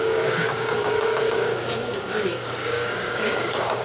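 Knife blade scraping and chipping at a plaster dental cast, a quick run of short scrapes about a second in and another near the end, over a steady background hum.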